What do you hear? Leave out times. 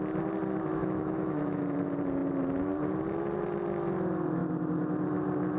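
The 18-11 2000kv brushless motors and 5030 propellers of a micro quadcopter whirring in flight, picked up by a GoPro mounted on the frame.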